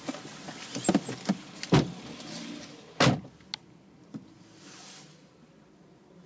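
Noise inside a car with several sharp knocks and one loud thump about three seconds in, after which the background is quieter.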